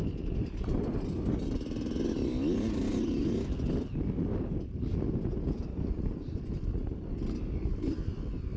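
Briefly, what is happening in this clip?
Enduro dirt bike's engine running while it is ridden over rough moorland, heard under a heavy, steady low rumble.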